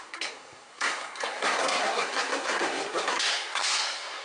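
Skateboard wheels rolling and clattering over ribbed pavement tiles, then a sharp crack about three and a half seconds in as the board is popped for a hardflip, with the rolling fading away after it.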